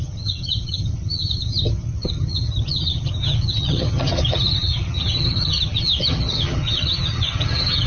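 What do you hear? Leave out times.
Day-old chicks peeping.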